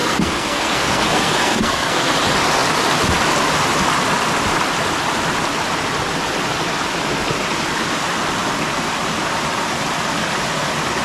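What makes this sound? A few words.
stream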